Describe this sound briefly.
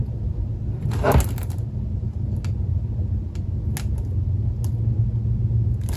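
Shrink-wrapped plastic Blu-ray case handled and turned over.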